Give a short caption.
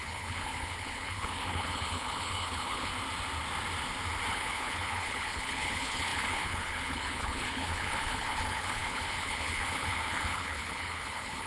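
Sea surf washing and breaking in shallow water, a steady rushing wash that swells and eases gently, with a low wind rumble on the microphone underneath.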